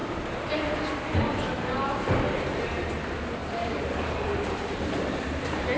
Stadtkern, Essen, Deutschland - essen, main station, pedestrian underpass
In einer Fussgänger Unterführung unterhalb des Hauptbahnhofes. Ein langer Tunnel mit einer LED Lichtwand. Der Klang von Stimmen und Schritten.
Inside a pedestrian underpass. a long tunnel with a LED light wall. The sound of voices and steps.
Projekt - Stadtklang//: Hörorte - topographic field recordings and social ambiences